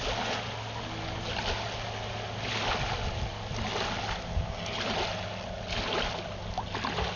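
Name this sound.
boat wake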